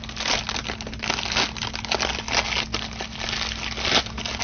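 Bubble wrap and plastic packaging being handled and pulled off, crinkling with many irregular crackles.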